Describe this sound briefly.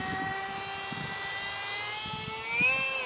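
High-pitched whine of an ultra micro RC jet's small electric motor in flight.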